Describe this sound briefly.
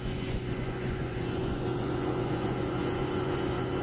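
A 115-horsepower outboard motor driving a boat at steady cruising speed, its even engine note over a rush of water and wind.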